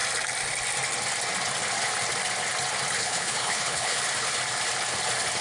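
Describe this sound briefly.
Portable flushing unit's pump running steadily, circulating water through the tank and hoses, with liquid concentrate being poured from a gallon jug into the tank.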